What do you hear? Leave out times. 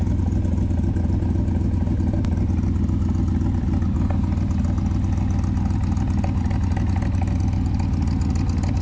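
The V8 engine of a custom Mustang GT350 convertible with Holley Sniper EFI, idling steadily through its exhaust.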